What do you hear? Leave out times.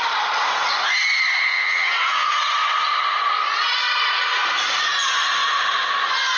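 Volleyball rally in a large echoing sports hall: the ball is struck several times over continuous loud, high-pitched shouting and cheering voices.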